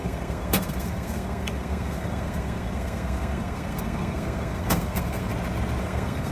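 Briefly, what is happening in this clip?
City street traffic running steadily past.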